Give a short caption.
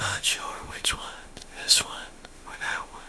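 A person whispering softly, with short pauses between phrases.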